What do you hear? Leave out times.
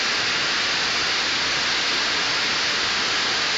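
A loud, steady hiss that does not change, with no tones or knocks in it.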